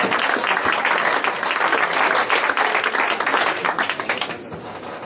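Audience applauding with many hands clapping, dying away in the last second or so.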